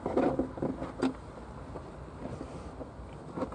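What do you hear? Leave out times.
Small hand pick knocking and scraping stones out of a tunnel ceiling of clay and stone, with loosened bits of earth and grit pattering down.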